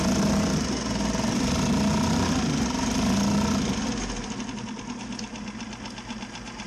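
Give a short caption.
Mercury 2.5 hp FourStroke single-cylinder outboard running in a water-filled test tank, its propeller churning the water.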